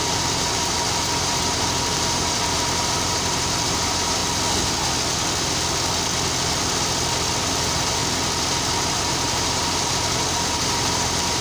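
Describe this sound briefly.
Ghazi diesel tractor engine running steadily under load, driving a belt-driven threshing machine through its pulley, with the thresher's drum adding a continuous rushing din and a thin steady whine as crop stalks are fed in.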